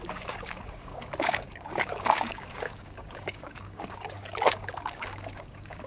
Croissy-Sur-Seine, France - River Seine
Recording of the quiet river Seine near the Bougival sluice.